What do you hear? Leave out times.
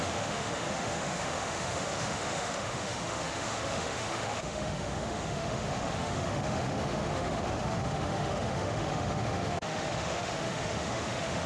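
Ocean surf: a steady rushing noise of large waves breaking, with abrupt shifts in the noise where the footage is cut.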